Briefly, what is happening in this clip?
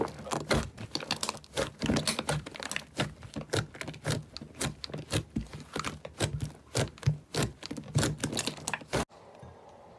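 Hands squeezing and kneading slime, making dense crackling and popping. First a foam-bead slime crunches.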